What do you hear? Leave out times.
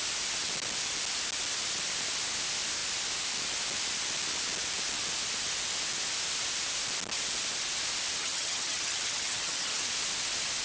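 Steady static hiss from an analog FPV video receiver, the empty audio channel of the drone's video link, with no motor or propeller sound coming through.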